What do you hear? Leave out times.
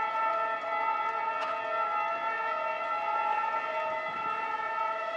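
A Caterpillar 323D tracked excavator at work, giving a steady whine of several held tones that neither rise nor fall as it swings its boom.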